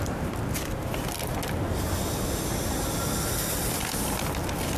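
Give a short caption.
Crinkling and crackling of a biscuit packet's paper wrapper as it is handled and torn open, in irregular bursts.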